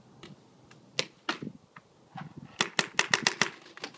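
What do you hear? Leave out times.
Paintball markers firing with sharp pops.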